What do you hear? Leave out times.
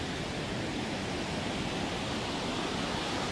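Heavy ocean surf breaking and washing up a beach: a continuous rush of water that slowly swells and eases as the waves come in.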